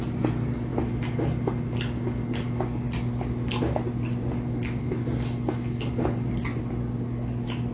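Close-up chewing and wet mouth sounds: irregular smacks and clicks several times a second. A steady low electrical hum runs underneath.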